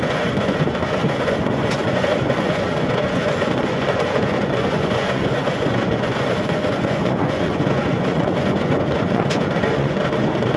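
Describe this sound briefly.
Wood lathe running while a hand-held chisel cuts a spinning wooden spindle: a steady machine hum under a continuous scraping hiss of the tool on the wood.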